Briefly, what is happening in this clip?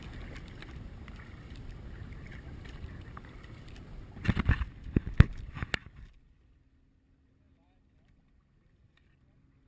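Sea kayak being paddled on calm water: steady water and wind noise with paddle strokes in the water.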